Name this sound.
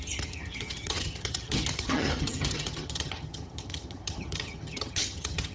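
charcoal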